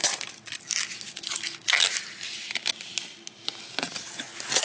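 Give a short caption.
Protective film being peeled off laser-cut acrylic sheets: a long run of crackling rips, some short and sharp, some drawn out, with the crinkle of the loose film.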